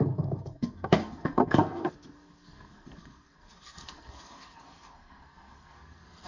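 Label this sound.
spike launcher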